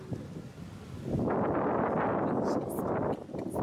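Wind buffeting the phone's microphone: a loud, rough rumbling noise that starts about one and a half seconds in and carries on.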